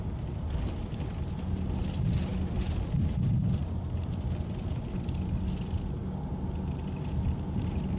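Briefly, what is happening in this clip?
Highway coach heard from inside the cabin as it drives through city streets: a low engine hum and road rumble that rise and fall with the traffic.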